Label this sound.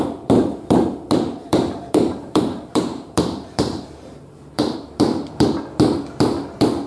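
rubber hammer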